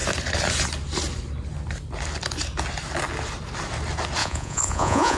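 Vietnamese polymer banknotes rustling and crinkling in irregular bursts as they are handled and counted out, over a low steady hum.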